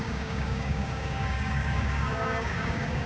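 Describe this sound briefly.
Hubsan H501S quadcopter's four brushless motors and propellers buzzing as it flies overhead: a steady whine of several tones together, its pitch wavering as the drone manoeuvres.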